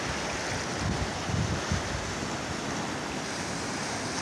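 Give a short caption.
Small Atlantic surf breaking and washing over shallow water, a steady hiss of waves.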